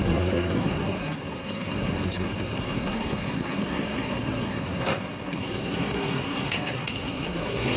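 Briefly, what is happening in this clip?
Scattered metallic clinks and hammer taps as bolts are fitted and tapped into the cast cover of a differential case.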